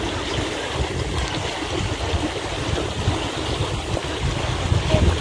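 Shallow stream running over stones, with gusts of wind buffeting the microphone.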